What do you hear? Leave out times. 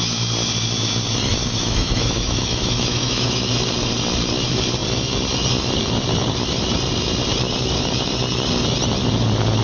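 Handmade quadcopter's four electric motors and propellers buzzing steadily in flight, heard close up through the phone strapped to its frame.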